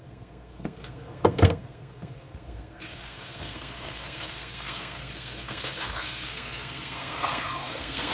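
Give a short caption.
A series of sharp knocks and thumps on a plastic cutting board as fish and tools are handled.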